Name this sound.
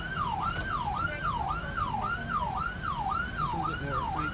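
ambulance siren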